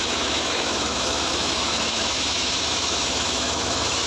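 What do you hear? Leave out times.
Homemade engine-driven circular sawmill blade ripping lengthwise through a teak log: a steady, harsh cutting noise over the running engine.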